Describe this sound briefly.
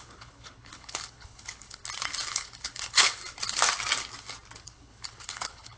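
Trading-card pack wrappers being torn open and crinkled by hand, in several separate bursts of crackling over a faint steady low hum.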